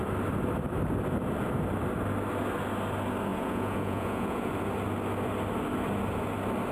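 A boat's engine running steadily at speed, with water rushing and spraying past the hull.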